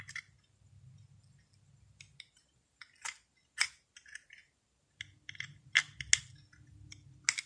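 Scattered light clicks and sharp taps from handling the cut-open plastic case of a motorcycle battery and touching a test lead to its exposed lead cells, the sharpest few coming in the second half over a faint low hum.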